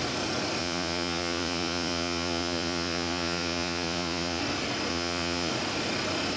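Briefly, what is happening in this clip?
A small metal lathe runs under motor power as a button cutter takes a pass along spinning poplar stock, making a steady whir with the hiss of the cut.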